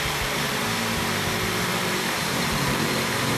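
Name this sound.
jigsaw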